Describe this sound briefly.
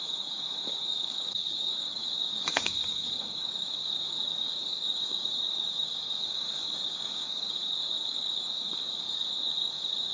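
A steady, high-pitched drone of night-singing insects, unbroken throughout.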